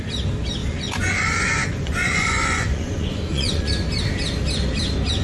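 Birds calling in the background: two harsh caws, one after the other, a little past half a second in, over faint quick chirps that repeat throughout. Two sharp clicks are also heard, one early and one near the end.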